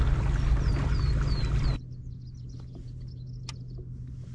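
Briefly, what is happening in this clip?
Fishing kayak running under motor power.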